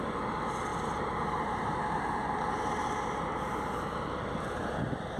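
Steady vehicle engine noise, swelling slightly in the middle.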